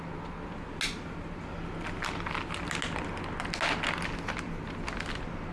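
Clear plastic bag crinkling in irregular crackles as it is worked off a bench power supply, with a single sharp click about half a second in.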